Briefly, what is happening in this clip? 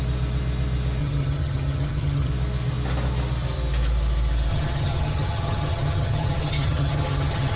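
A tow truck's engine idling steadily.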